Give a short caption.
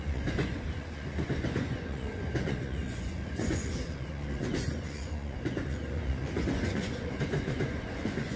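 Container freight train's wagons passing close at speed: a steady rumble with the rhythmic clatter of wheels over rail joints, and a thin, steady wheel squeal above it.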